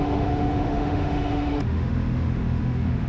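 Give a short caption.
Kawasaki Z750 inline-four engine under way, heard from the rider's seat with wind rush. Its note holds fairly steady and steps up and down several times with throttle and gear changes.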